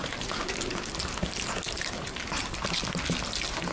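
Chihuahuas chewing pieces of sweet bell pepper taken from a hand: faint, irregular crunching and smacking clicks.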